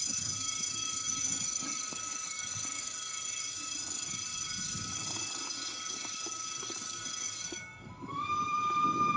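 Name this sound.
steam whistle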